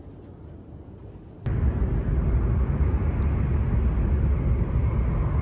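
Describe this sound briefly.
Steady low rumble of an E7 series Shinkansen running, heard inside the passenger cabin.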